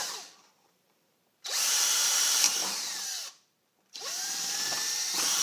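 Power drill boring holes through a plastic food-storage container: one run winds down at the start, then the drill starts up twice more for runs of a couple of seconds each, its motor whine climbing as it spins up.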